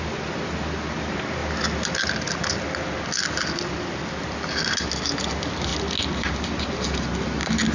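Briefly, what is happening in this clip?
Small plastic Tamagotchi-shaped candy case being handled and pried open.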